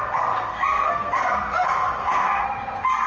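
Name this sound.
dog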